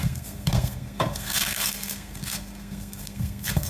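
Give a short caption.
Plastic cling film crinkling and rustling in irregular bursts as hands press cookie dough flat onto it.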